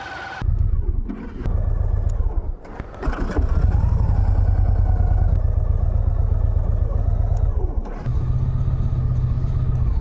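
Victory Cross Country motorcycle's air-cooled V-twin being started: the starter whines, the engine catches under half a second in, gets one throttle blip about two and a half seconds in, and then runs steadily.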